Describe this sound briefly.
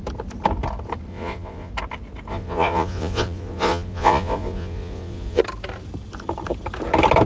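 Metal hand tools and bolts clinking and tapping irregularly in a car's engine bay, as mounting bolts are fitted and tightened.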